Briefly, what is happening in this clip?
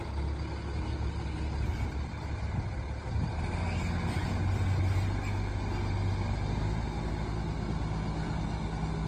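Kenworth T300 roll-back tow truck's diesel engine idling with a steady low rumble.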